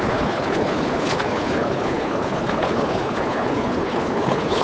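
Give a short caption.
Steady rush of fast-flowing river water, with a few faint clicks.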